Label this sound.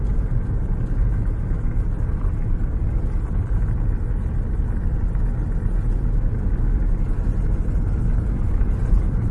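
van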